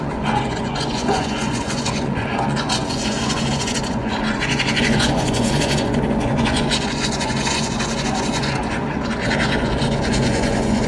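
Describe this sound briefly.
Manual toothbrush scrubbing back and forth over teeth through a mouthful of foam: a continuous wet, scratchy brushing made of many short strokes, over a steady low hum.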